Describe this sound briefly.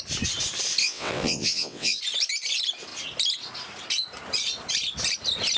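A colony of rosy-faced lovebirds chirping and chattering constantly in high, shrill calls.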